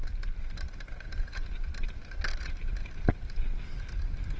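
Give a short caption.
Mountain bike ridden along a dirt singletrack, heard from a camera on the bike: low wind rumble on the microphone that grows louder as the speed picks up, with frequent sharp clicks and rattles of the bike over bumps.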